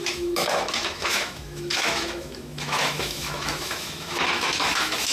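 Scissors snipping and adhesive contact paper crinkling as it is cut and folded over, in a series of short sharp rustles.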